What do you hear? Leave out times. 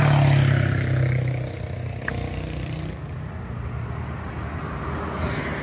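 Road traffic passing close by.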